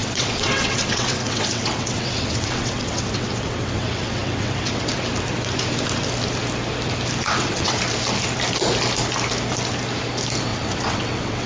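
Red rubber spatula stirring a thick, wet mashed-potato mixture in a coated pot: faint soft squelching and scraping, with a couple of sharper clicks of the spatula against the pot about two-thirds of the way in.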